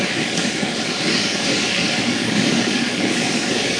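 Steady background hiss of room tone, even and unchanging, with no distinct event.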